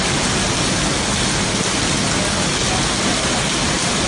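Rain falling steadily on a wet paved street: an even hiss with a few faint ticks of single drops.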